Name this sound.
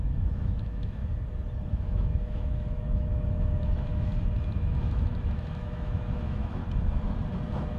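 electric locomotive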